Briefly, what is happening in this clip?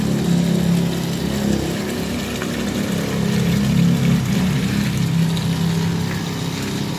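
Pond pump and filter running with water moving through them.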